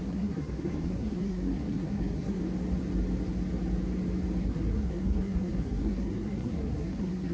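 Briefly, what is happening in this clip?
Cabin noise of a Boeing 737-800's CFM56 engines at low thrust as the jet rolls on the ground after landing, heard from a window seat over the wing: a steady low rumble with a constant hum.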